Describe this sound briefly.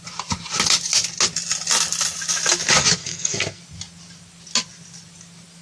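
Handling noises from taking apart a power supply: clicks, light knocks and rustling as the metal shield with its plastic insulating sheet and the case half are moved about.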